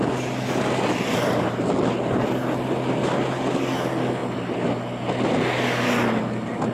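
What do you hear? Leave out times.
Motorbike cruising at a steady speed.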